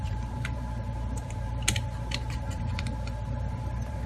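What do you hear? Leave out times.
Scattered light clicks and ticks of small tools and smartphone parts being handled on a repair mat, over a steady low hum.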